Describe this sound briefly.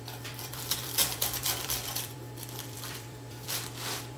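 A pizza wheel cutting through a crisp-crusted Neapolitan pizza on a wooden board: repeated strokes of crunching crust and clicks of the blade, over a steady low hum.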